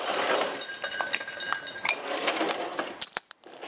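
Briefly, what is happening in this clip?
Broken beer-bottle glass crunching and clinking under people's feet, in uneven bursts.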